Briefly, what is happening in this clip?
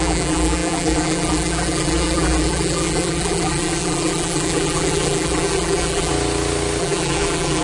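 Wood-Mizer LX55 portable band sawmill running loud and steady as its blade cuts a slab from a cypress log.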